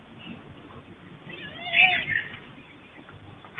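A single brief, high animal call, rising and falling in pitch, about halfway through, against faint background hiss.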